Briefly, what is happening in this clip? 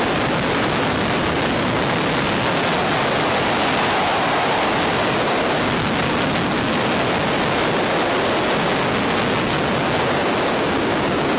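Helicopter in flight.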